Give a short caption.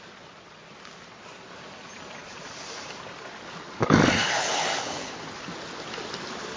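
Steady rush of flowing water around fish-farm ponds.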